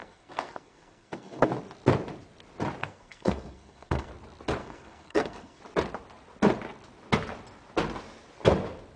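Footsteps walking over a floor littered with broken drywall and up wooden stairs, a steady tread of about three footfalls every two seconds from about one and a half seconds in.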